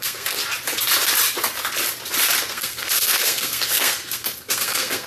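Brown paper mailer bag crinkling and rustling as it is handled, with one sharp, loud crackle about four seconds in.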